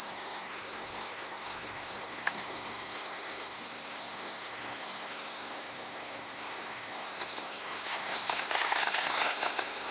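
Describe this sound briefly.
Steady, high-pitched chorus of summer insects shrilling without a break, with a couple of faint clicks.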